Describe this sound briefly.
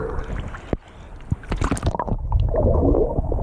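River water heard through a submerged camera: a muffled, low rushing and gurgling with scattered knocks.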